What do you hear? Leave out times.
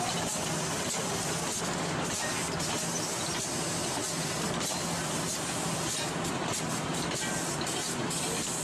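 Automatic rotary capping machine running steadily: an even mechanical hiss with a low hum underneath and faint scattered clicks.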